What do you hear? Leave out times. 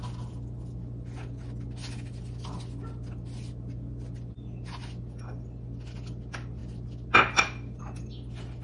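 Soft, irregular taps and scrapes of salad ingredients being cut and handled on a kitchen counter.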